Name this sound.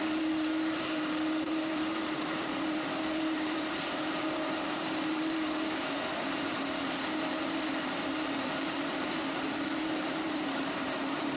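jet engine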